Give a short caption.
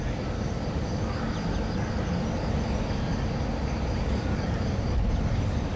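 Insects chirping steadily in high, even tones over a low background rumble.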